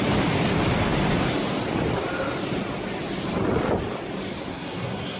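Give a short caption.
Storm wind and heavy breaking sea heard from aboard a ship: a steady loud rush of noise.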